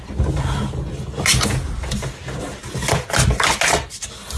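Crystal Visions tarot deck shuffled by hand and cards laid on the table: a soft rustle and handling rumble, then a quick series of sharp card snaps and taps, clustered about three seconds in.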